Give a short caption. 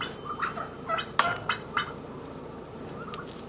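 Farm birds calling in repeated bursts of short, rapid notes.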